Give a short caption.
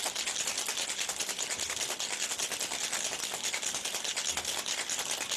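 A few separate clinks.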